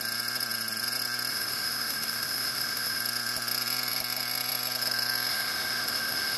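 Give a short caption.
SH .21 nitro model engine with a tuned pipe running steadily on rich fuel mixture.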